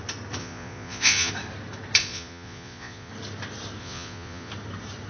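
Scattered sharp metallic clinks and clatters, loudest in a quick cluster about one and a half seconds in and once more a little later, over a steady low hum.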